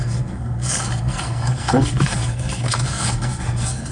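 Cardstock being handled: a brown paper strip rubbing and sliding over a yellow card base, with a faint sharp tick near three seconds.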